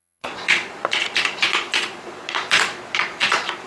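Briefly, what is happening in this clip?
USB computer keyboard being typed on.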